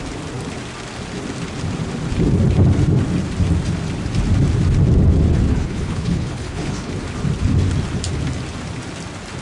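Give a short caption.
Heavy rain in a thunderstorm.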